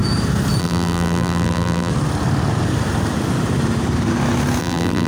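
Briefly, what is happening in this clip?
Vehicle engines running steadily in slow traffic, with horns tooting.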